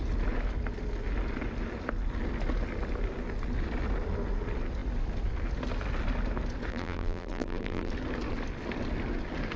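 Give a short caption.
Mountain bike riding fast down dirt singletrack: wind rumbling on the microphone over tyre noise and the rattle of the bike, with a few sharp knocks as it goes over bumps.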